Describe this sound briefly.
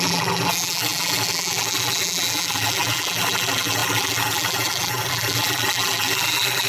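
Rexon belt sander running with a steady hum while the edge of a steel meat cleaver is ground on the moving abrasive belt.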